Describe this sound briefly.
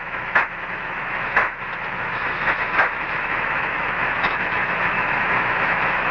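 Open radio channel of the Apollo 11 air-to-ground communications loop: a steady, narrow-band hiss of static with occasional clicks between transmissions.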